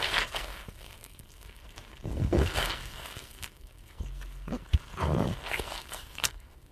Sound effects > Objects / House appliances
Wet Rag in Bowl
Took a fully wet rag and slopped it around a bowl. Great sloppy sound for layering Recorded using an external Rode video shotgun mic on a Zoom H1essential recorder
rag, slimy, sloppy, slosh, squeezing, towel, wet, wringing